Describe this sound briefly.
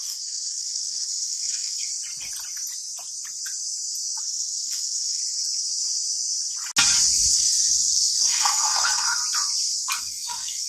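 A steady, high-pitched insect chorus of shrill chirring.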